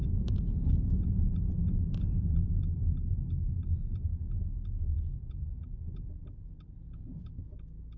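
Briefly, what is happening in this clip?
Low rumble of wind and handling noise on a handheld phone microphone while walking outdoors.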